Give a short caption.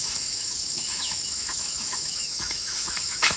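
Insects chirring in a steady, high-pitched chorus.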